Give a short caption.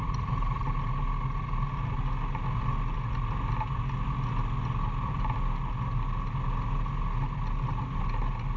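Magni M-22 Voyager gyroplane's engine and pusher propeller running steadily while it taxis on grass, heard close up from the open cockpit.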